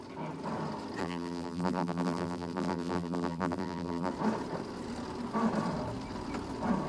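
Pedal-powered elevated sky cycle rolling along its steel rail, a continuous uneven rumble, with a few indistinct voices.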